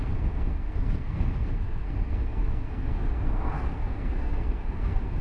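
Steady riding noise from a Honda Africa Twin 1100 motorcycle under way: low wind rumble and road and engine noise with no clear pitch.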